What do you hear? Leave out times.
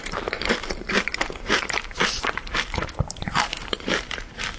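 Close-miked crunching and chewing of a chocolate-coated wafer ice cream cone, crisp bite after bite.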